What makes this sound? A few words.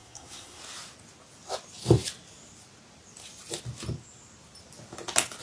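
playing cards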